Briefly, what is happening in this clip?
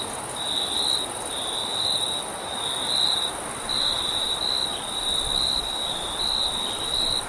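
Crickets chirping at night: a steady, even run of high chirps, with a continuous higher-pitched insect trill above them and a soft steady hiss beneath.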